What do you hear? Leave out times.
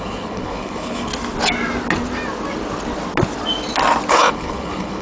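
Metal clock parts being handled and set down: a few sharp knocks.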